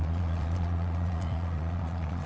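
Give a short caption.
Truck engine idling, a steady low hum heard from inside the cab.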